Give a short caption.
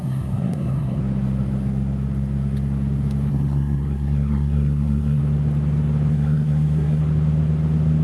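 Car engine and road noise heard from inside the cabin while driving.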